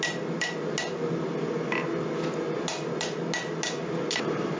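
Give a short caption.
Hand hammer forging a red-hot steel knife blade on a 132-pound Vevor steel anvil: runs of quick blows with short pauses between them, each blow ringing briefly. A steady low hum runs underneath.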